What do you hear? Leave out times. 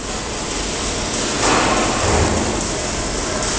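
DC TIG welding arc joining mild steel to stainless steel.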